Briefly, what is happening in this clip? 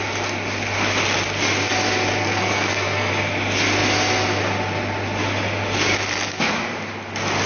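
Bean packing machinery with a 14-head multihead weigher running: a steady low hum under a constant noisy clatter of frequent knocks and rattles.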